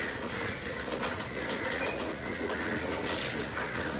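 Steady mechanical hum with a low drone, overlaid by scattered light knocks and clatter.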